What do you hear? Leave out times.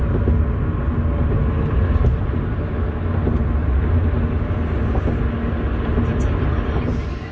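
Steady low rumble of a moving vehicle heard from inside.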